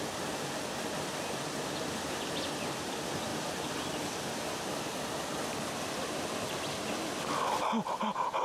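Steady rush of river water flowing over the rocks below a spillway. Near the end it is broken by splashing as a hooked fish thrashes at the surface, and a man's voice breaks in.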